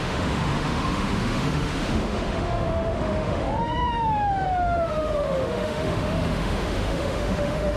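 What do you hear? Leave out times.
Steady rushing noise of a log flume ride in its dark interior, with long pitched tones that waver in pitch.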